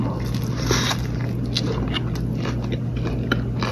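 A man biting into a burger and chewing it: faint, scattered soft crunches and mouth clicks over a low steady hum.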